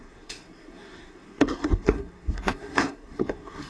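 Painting tools being handled on the work surface: about one and a half seconds in, a quick run of some ten sharp knocks and clinks, like a brush handle tapping against a palette and paint pots, lasting about two seconds.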